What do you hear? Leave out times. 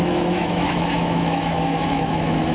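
BMW Compact Cup race car's engine at racing speed, heard from inside the cockpit. Its note climbs and falls with throttle and gear changes.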